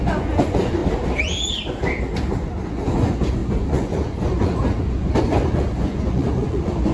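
Mumbai suburban local train running, heard from inside the coach: a steady loud low rumble with faint knocks of the wheels on the rails, and a brief high squeal about a second in.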